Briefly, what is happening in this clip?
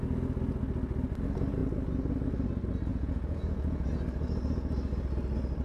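Sport motorcycle engine running as the bike is ridden at low speed over a sandy dirt track, its note shifting with the throttle.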